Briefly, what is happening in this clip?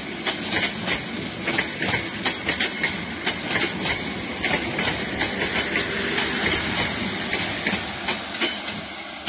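Intercity passenger train coaches rolling past close by, their wheels clattering in a quick run of clicks over the rail joints above a steady rumble.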